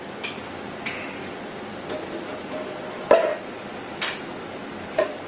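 A weight plate being loaded onto a Smith machine barbell sleeve: a series of metallic clanks and clicks, the loudest about three seconds in. Under it runs the steady hiss of an air conditioner.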